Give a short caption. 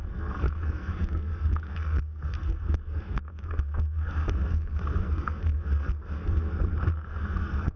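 Wind buffeting a GoPro mounted on a windsurf mast, a heavy steady rumble, with water rushing past the board as it planes. Frequent sharp clicks and knocks run through it.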